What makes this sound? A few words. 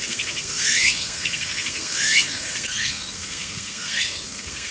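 animal call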